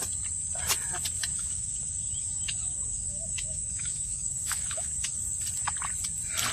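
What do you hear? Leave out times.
Steady high-pitched insect drone.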